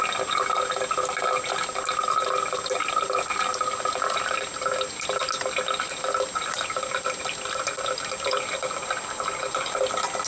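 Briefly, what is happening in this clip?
Water running from a bathroom tap, with a steady trickle and many small, irregular splashes and drips as a cat paws and plays in the stream.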